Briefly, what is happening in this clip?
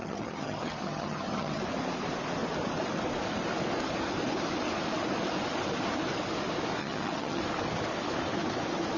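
Shallow rocky stream running over boulders and small cascades.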